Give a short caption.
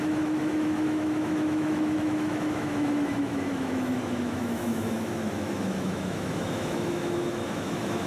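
ÖBB Class 1116 Taurus electric locomotive and its double-deck train standing at the platform with the electrics and cooling fans running: a steady whine over a hum.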